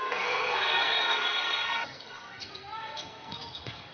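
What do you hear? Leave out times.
Gym game sound at a basketball game: crowd voices echoing in the hall, a ball bouncing on the hardwood floor, and three loud bursts of crowd cheering that start and stop abruptly.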